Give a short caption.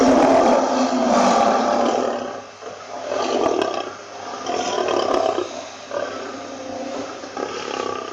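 Lion roaring.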